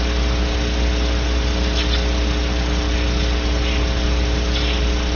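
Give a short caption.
Steady electrical mains hum from the nest-box camera's audio, with a few faint ticks scattered through it.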